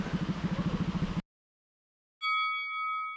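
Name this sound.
engine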